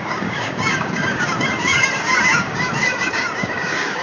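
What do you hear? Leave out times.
Steady rush of river water and wind on the microphone.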